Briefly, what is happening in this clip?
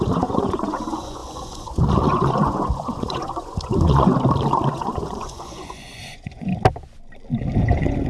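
Scuba regulator exhaust bubbles heard underwater.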